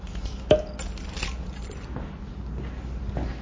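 Pilates apparatus being handled and set up: a sharp knock with a brief ring about half a second in, then a clatter and a few fainter knocks, over a low steady hum.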